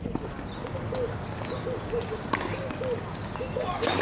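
A tennis racket strikes the ball on a serve about four seconds in, a single sharp crack, after one quieter sharp knock midway. Soft, short bird calls repeat steadily in the background.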